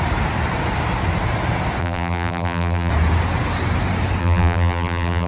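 Steady city traffic noise on wet streets: a low rumble under an even hiss.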